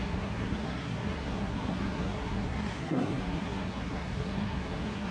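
Steady low background rumble and hum of the gym room, with one short thump about three seconds in as the exerciser drops from his hands onto his forearms on the rubber mat.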